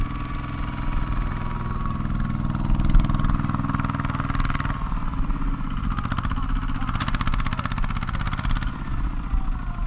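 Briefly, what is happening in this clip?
Single-cylinder Kubota diesel engine of a two-wheel walking tractor, running steadily while hauling a trailer of rice sacks through a muddy field.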